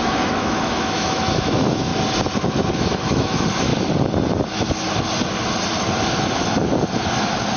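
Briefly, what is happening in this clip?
Bombardier Global Express business jet's turbines running steadily on the ground: a steady whine over a broad rush of jet noise.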